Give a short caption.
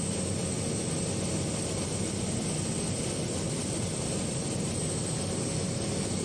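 Single-engine propeller plane's engine and propeller droning steadily, heard inside the cockpit, with a thin high whine over it, as the plane descends on approach to land.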